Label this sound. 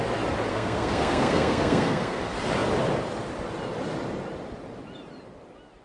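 sea waves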